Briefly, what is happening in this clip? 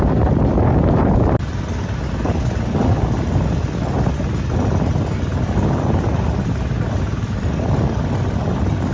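Small boat's engine running steadily as the boat moves across open water, with wind buffeting the microphone. The sound changes abruptly several times.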